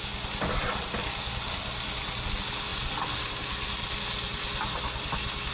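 Sliced mushrooms sizzling in butter in a skillet, stirred with a silicone spatula, giving a steady frying hiss with a few faint scrapes and clicks.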